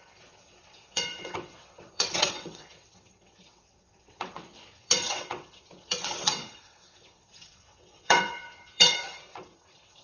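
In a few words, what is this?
spatula and pan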